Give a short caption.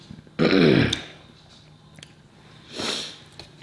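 Short wordless vocal sounds from a person.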